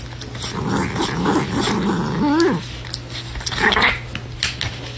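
A cat growling in low, wavering tones, with a short rising-and-falling yowl about halfway through. There are a few sharp taps later on.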